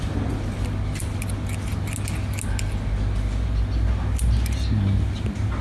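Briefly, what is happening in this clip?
Scissors snipping a dozen or so times while trimming chili seedlings, in quick runs of sharp clicks.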